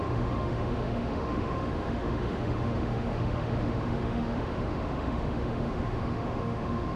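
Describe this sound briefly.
Shinkansen bullet train running into the station platform: a steady rumble with a faint, even whine over it.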